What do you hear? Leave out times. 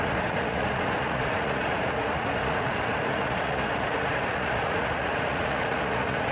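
Tracked Claas Lexion 760 combine harvester running steadily while harvesting wheat.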